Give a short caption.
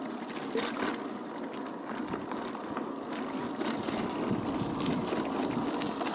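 Bicycle rolling over a rough path: steady tyre and wind noise with scattered rattling knocks.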